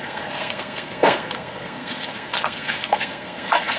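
A few short, sharp knocks and clicks from objects being handled: the loudest about a second in, lighter ones around two and a half and three seconds, and another sharp one near the end.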